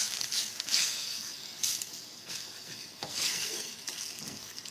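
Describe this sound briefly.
Wooden spatula stirring fish heads and shrimp through boiling broth in a stainless steel pot.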